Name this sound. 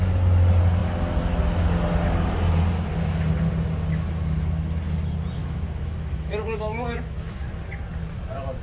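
motorcycle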